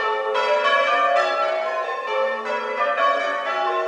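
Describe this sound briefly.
Church bells ringing changes: a ring of tower bells struck one after another in an even, continuous rhythm, each stroke overlapping the ringing of the ones before.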